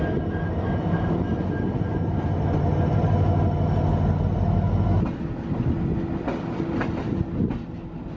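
Alaska Railroad EMD SD70MAC diesel-electric locomotives running close alongside, a heavy engine drone with a steady high whine above it. About five seconds in this gives way to a quieter rumble of train wheels on the rails, with a few sharp clicks.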